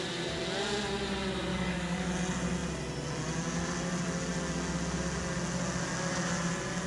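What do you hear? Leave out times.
Quadcopter drone's propellers whirring steadily, a stack of tones with a hiss above them.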